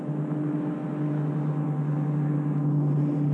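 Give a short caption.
Steady motor hum from the boat, a low tone with a fainter tone about an octave above it, running without a break.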